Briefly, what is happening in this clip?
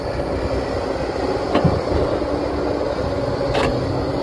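Heavy diesel engines of an excavator and dump truck running steadily.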